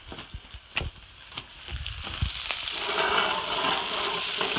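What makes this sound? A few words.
frying food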